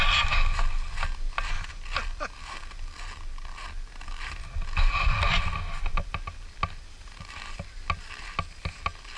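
Skis sliding and scraping over packed snow, swelling near the start and again about five seconds in, with a run of sharp clicks through the second half.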